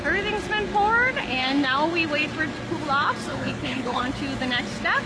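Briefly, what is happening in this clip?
Indistinct talking over a steady low machine hum in a foundry shop.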